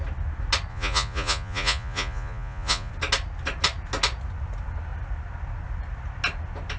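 The piezo igniter of a Buddy portable propane heater clicking as its control knob is pressed and turned to light the pilot. There are about ten sharp single clicks in quick succession, then two more near the end.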